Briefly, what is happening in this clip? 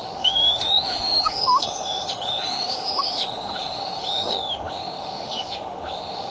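Young bald eagle calling over and over in high, thin notes.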